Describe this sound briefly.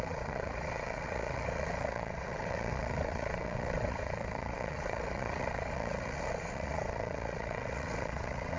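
Two turbine helicopters, a Eurocopter EC135 and a Bell 407, running on the ground: a loud, steady rotor and turbine sound that holds level throughout.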